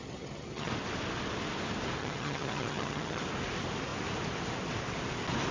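Steady rush of water from the Tad Sae falls spilling over limestone, an even hiss with no distinct strokes. It gets louder about half a second in and again near the end.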